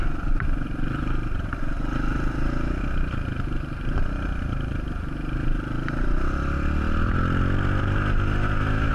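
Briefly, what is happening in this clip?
Suzuki DR-Z125L's small single-cylinder four-stroke engine heard from the rider's seat, revving up and down while riding over grass.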